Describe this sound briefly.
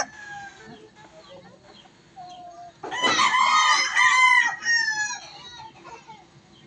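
Gamecock roosters crowing: three long crows.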